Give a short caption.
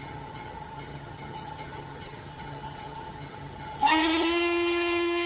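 C&O No. 1309, an articulated 2-6-6-2 steam locomotive, rolling past with its passenger train as a steady low rumble.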